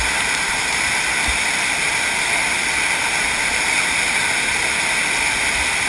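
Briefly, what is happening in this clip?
River rapids rushing steadily over boulders.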